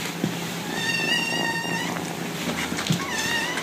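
Young kitten meowing twice, thin and high-pitched: a level call about a second long, then a shorter, rising one near the end.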